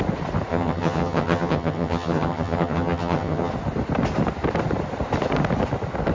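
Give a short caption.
Diesel local train running at speed, heard from inside the carriage: a steady rumble of wheels and engine. Irregular wind buffeting on the microphone sits on top of it.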